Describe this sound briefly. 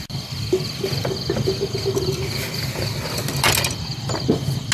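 Night insects chirring steadily at a high pitch, with a few sharp clicks and knocks over them.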